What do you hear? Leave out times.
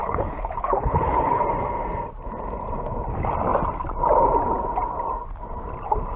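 Muffled water sloshing and gurgling around an action camera held underwater while snorkelling, in uneven surges with small knocks.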